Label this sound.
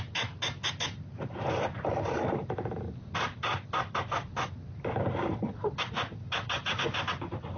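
airbrush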